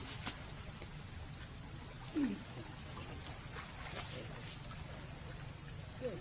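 Steady, high-pitched drone of an insect chorus, with a few faint short falling calls at about three-second intervals.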